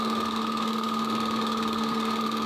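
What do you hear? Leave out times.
8mm film projector running steadily: a constant, even mechanical hum and whir that does not change.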